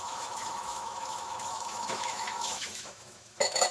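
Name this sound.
running water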